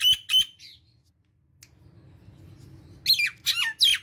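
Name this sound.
myna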